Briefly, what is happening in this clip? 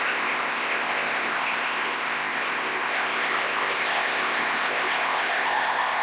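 An audience applauding steadily, with a dense, continuous clapping.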